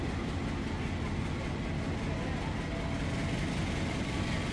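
Passenger coaches of a long-distance train hauled by a CC 206 diesel-electric locomotive rolling past the platform: a steady, loud, low rumble of wheels and running gear, with the locomotive's diesel engine.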